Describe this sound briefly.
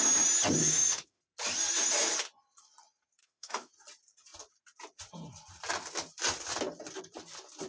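Small cordless drill with a wire cup brush scrubbing rust off a car's steel floor pan.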